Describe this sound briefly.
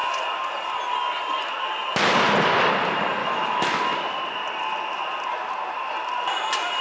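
Ambulance siren passing close: a steady high siren tone.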